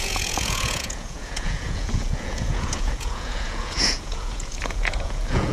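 Mountain bike climbing a dirt trail: wind rumbling on the microphone, tyres rolling over gravel and a few scattered clicks and rattles from the bike.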